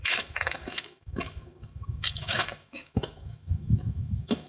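Scattered crunching and rustling, like footsteps and brushing through dry grass and undergrowth, in a few short irregular bursts.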